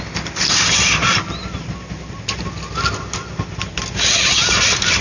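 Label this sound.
fishing reel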